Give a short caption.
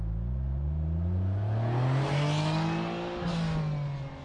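Autozam AZ-1's turbocharged F6A three-cylinder engine, breathing through an ORIGINALITY catalyst downpipe and Mazdaspeed/Suzukisport dual-tip muffler.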